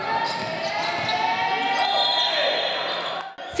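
Live game sound from an indoor basketball match: a basketball being dribbled on the court, with voices of players and spectators echoing through the hall.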